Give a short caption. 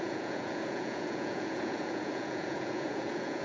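Firebox gas burner with a titanium diffuser on a propane/butane cartridge, its regulator opened a quarter turn.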